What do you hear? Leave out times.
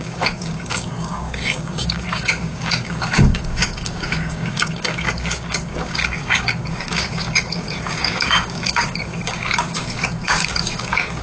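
Close-miked chewing of a mouthful of fried rice, with scattered sharp clicks and small mouth sounds over a faint steady low hum.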